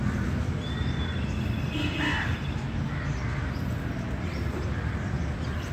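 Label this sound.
bird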